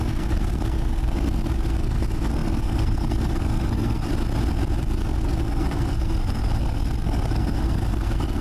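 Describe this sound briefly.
4BT Cummins four-cylinder turbo diesel in a 1971 Dodge pickup running under way, heard loud from inside the uninsulated cab.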